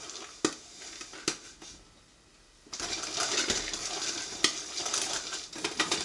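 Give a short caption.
Whirley-Pop stovetop popcorn popper being hand-cranked: the metal stirring arm and gears rattle and scrape in the pot with popped corn tumbling inside, with scattered sharp clicks and knocks.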